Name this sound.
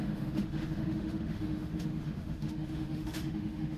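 airplane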